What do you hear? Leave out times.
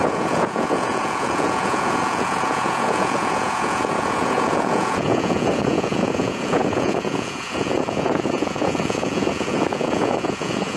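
Aircraft tow tractor's engine running.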